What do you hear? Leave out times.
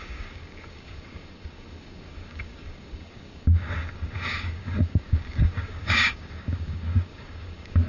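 Skis hissing and swishing through deep powder snow, with sharp knocks and thumps from pole plants and skis bumping.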